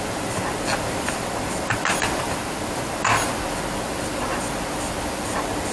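A few small plastic clicks and taps from handling the opened shell of a drone remote controller while an antenna connector is fitted into it: a quick cluster of three clicks about one and a half seconds in, then one sharp, louder click about a second later.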